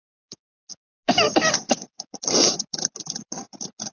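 A person coughing: a quick run of short coughs a little over a second in, then a longer, rougher one, followed by faint scattered clicks.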